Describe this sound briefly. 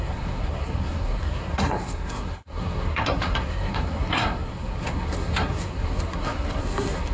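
Ratchet straps being thrown over a load and tightened: irregular metallic clicks and rattles of the ratchet buckles and hooks, over a steady low hum.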